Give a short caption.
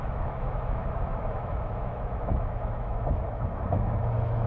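2003 Porsche Boxster S's 3.2-litre flat-six exhaust at a steady highway cruise, picked up by a microphone mounted outside near the rear exhaust, with wind and road noise under a low drone.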